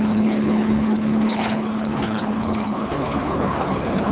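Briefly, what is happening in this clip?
VW Super Beetle rat rod's engine running under way, heard from inside the car with road and wind noise.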